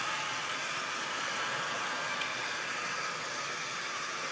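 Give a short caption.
Model railway train running on the layout: the locomotive's small electric motor gives a steady whine over the rattle of the wagons on the track. Late on, two sharp clicks stand out.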